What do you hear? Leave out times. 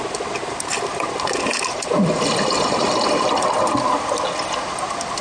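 Scuba diver breathing through a regulator underwater: a long stretch of exhaled bubbles rumbling and clicking.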